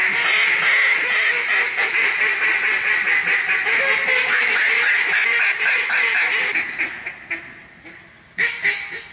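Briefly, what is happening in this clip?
Mallard duck calls blown hard.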